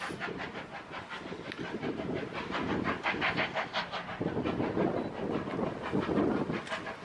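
Steam locomotive working along the line: a rapid, even chuffing with a hiss of steam over a low rumble.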